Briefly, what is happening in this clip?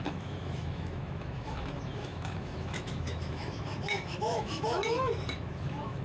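A metal spoon clinking against a plate a few times as food is scooped up.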